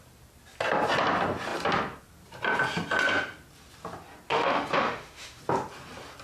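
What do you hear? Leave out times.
Thin plywood pieces being handled and set down on a wooden worktable, clattering and knocking against one another in a few bursts.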